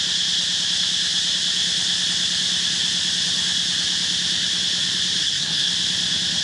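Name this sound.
insects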